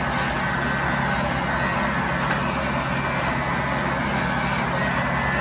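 Electric animal clippers running with a steady hum as they shear an angora rabbit's wool. A brief knock near the end.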